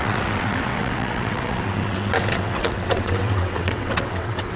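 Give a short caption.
Steady motor-vehicle rumble with a low hum that swells and fades, and a few sharp clicks.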